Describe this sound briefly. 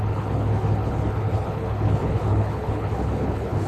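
Steady low rumble of a car running, as heard from inside, with a deep hum that comes and goes.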